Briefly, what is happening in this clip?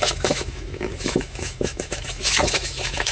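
Paper pages of a sticker activity book being turned and handled: soft rustling broken by several sharp little flaps and taps.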